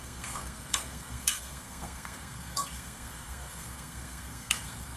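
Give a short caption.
Black spatula stirring pork and potato chunks in a metal wok: irregular sharp clicks and scrapes against the pan, about ten in all, over a faint sizzle of the simmering soy-sauce liquid and a steady low hum.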